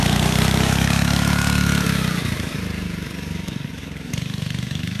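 Carter go-kart's 5 hp Briggs and Stratton single-cylinder engine running fast as the kart passes close and then pulls away, the sound falling in pitch and fading after about two seconds. The governor linkage is bypassed, so the throttle cable opens the carburetor directly.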